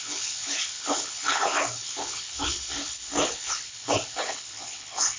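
Onion-tomato masala sizzling in a kadhai while a spatula stirs it, with irregular scrapes and knocks of the spatula against the pan about every half second over a steady faint hiss.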